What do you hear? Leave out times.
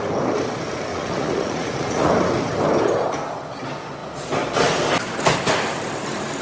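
Sheet-metal leveling rollers running while galvanized steel sheet passes through them, with frequent irregular clanks and rattles of the metal sheet.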